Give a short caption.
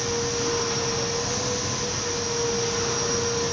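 Steady high-pitched machine hum over a faint hiss.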